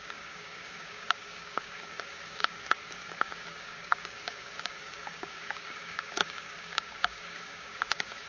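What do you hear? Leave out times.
Steady rain, heard as an even hiss, with single drops ticking sharply and irregularly on nearby surfaces, at times several in quick succession.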